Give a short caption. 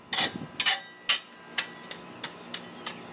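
Metal garden hoe blade chopping and scraping through loose cold-patch asphalt.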